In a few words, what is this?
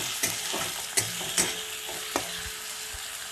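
frying onions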